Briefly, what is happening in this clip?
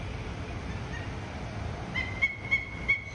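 Peruvian thick-knee calling.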